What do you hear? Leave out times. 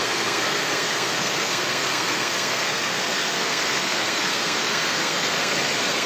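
Steady rushing machine noise, like a fan or blower running, with a few brief clicks.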